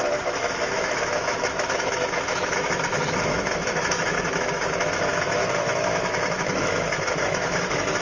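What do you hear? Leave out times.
Several Lambretta and Vespa scooter engines running together at idle.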